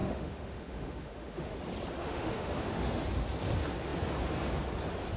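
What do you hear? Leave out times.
Sea waves washing against a rocky shore.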